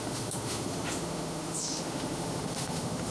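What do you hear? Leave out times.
Small birds chirping, with many short high calls falling in pitch, over the scrape and chop of a hoe working the soil of a paddy levee.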